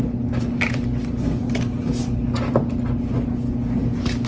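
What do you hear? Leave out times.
Tarot cards being handled: scattered light taps and clicks.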